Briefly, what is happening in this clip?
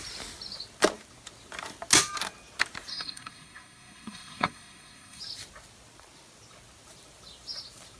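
Scattered plastic clicks and knocks from handling a toy washing machine.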